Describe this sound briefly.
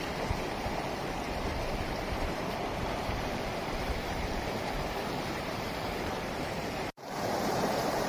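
Shallow mountain stream rushing over boulders and stones in small rapids, a steady rush of water.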